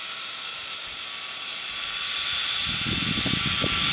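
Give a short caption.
Zip line trolley running along the steel cable.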